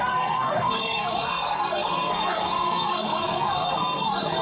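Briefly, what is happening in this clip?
A vehicle siren wailing in quick, repeated rising-and-falling sweeps over the noise of a crowd.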